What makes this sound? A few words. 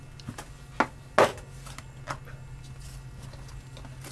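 electric lockpick gun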